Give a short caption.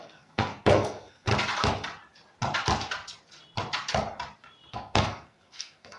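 A football kicked again and again with the instep against a wall and coming back.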